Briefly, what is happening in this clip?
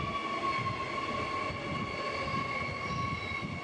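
Queensland Rail electric suburban train running past along the platform.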